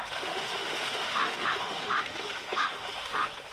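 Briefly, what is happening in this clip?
Ducks quacking in short, repeated runs of calls.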